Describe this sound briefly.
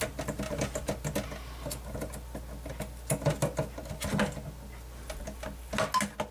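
Clicks, knocks and rattles of a cassette deck's aluminium front panel and its plastic mounting tabs as the panel is worked and levered loose from the chassis by hand.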